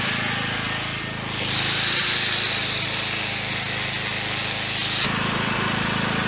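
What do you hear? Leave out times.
Inforce GL 8000 petrol generator's engine running steadily while power tools plugged into it are run.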